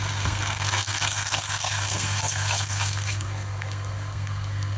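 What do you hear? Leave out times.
Minced meat and tomato sauce sizzling in a steel saucepan while being stirred, with a few sharp knocks of the utensil against the pan.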